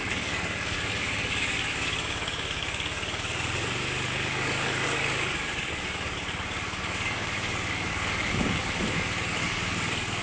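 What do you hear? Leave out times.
Small motorcycle engine running at low, fairly steady speed while riding along a village road.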